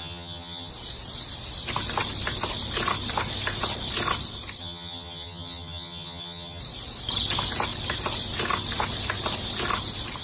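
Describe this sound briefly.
Insects trilling steadily in one continuous high-pitched tone, with scattered light clicks and taps underneath.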